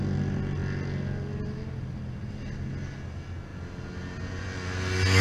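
A motorcycle's engine fades away down the road. Then a car approaches and passes close by, its engine and tyre noise rising quickly to a loud peak near the end and falling in pitch as it goes past.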